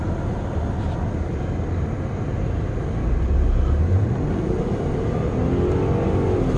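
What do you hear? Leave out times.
Honda Odyssey minivan's engine revving up again and again, with several rising climbs in pitch, as the driver works the van out of deep snow. The sound is heard from inside the cabin.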